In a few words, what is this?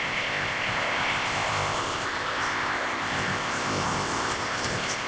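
traffic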